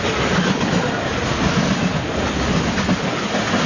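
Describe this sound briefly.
Coal cars of a long freight train rolling past. Their steel wheels clack over the rail joints in a steady, regular beat over a continuous rumble.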